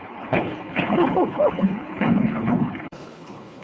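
A sudden bang about half a second in, followed by shouting voices and a second knock a little after two seconds. The sound then cuts off abruptly to a steady background noise.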